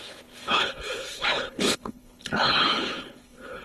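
A man blowing his nose into a tissue and sniffing, his nose running from extremely spicy fire noodles: several short blows and sniffs, a sharp one about halfway, then a longer hissing breath.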